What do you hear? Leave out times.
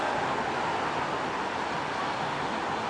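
Steady wash of city road traffic: cars, a taxi and SUVs running through a busy multi-lane intersection, engine and tyre noise blending into one even roar-free hum with no single vehicle standing out.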